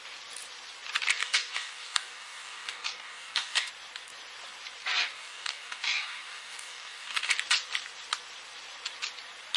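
BB gun being loaded: irregular bursts of sharp metallic clicks and short rattles, in clusters about a second and a half to two seconds apart, over the steady hiss of a microcassette tape recording.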